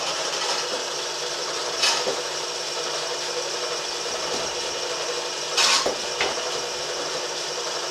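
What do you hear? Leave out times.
Milling machine spindle running steadily while a 3/16-inch end mill cuts into a spot weld on a sheet-steel drawer divider. A scatter of short, sharp scrapes and clicks comes as the cutter bites.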